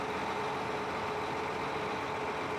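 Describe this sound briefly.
Engine running steadily.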